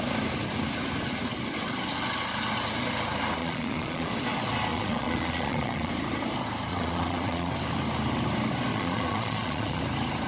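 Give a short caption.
Eurocopter EC135 twin-turbine air ambulance helicopter lifting off, hovering low and climbing away. Steady, loud rotor and engine noise with a thin, high, steady turbine whine.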